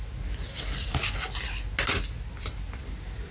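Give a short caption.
Gold-foiled tarot cards being flipped through one at a time, each card slid off the front of the deck with a soft swipe. There are a dozen or so faint, short swipes at uneven intervals.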